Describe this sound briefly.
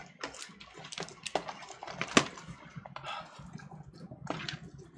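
Hands handling plastic DVD cases and box sets: irregular clicks and taps.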